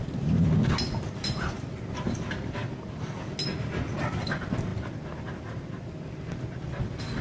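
Dogs panting after play, a steady rough breathing, with a louder low rumble about half a second in and a few sharp light clicks scattered through.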